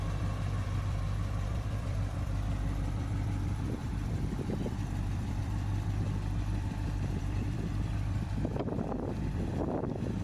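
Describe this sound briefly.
1986 GMC Jimmy's 350 V8 running steadily at low speed as the truck rolls off.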